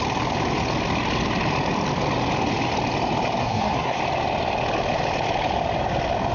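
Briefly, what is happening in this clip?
Diesel train engine running steadily under load.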